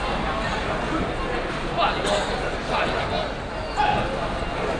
Walking in the Vegetable wholesale market, Traffic sound
Wanhua District, 萬大路531號